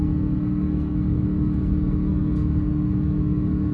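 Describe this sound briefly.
Steady cabin drone inside an Airbus A350-900 climbing out after takeoff: the Rolls-Royce Trent XWB engines and rushing airflow make an even, unchanging roar with a couple of steady low hum tones running through it.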